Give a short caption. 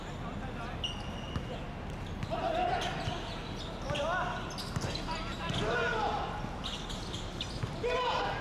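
Players shouting and calling to each other on the pitch, with the sharp thuds of a football being kicked and bouncing on a hard court.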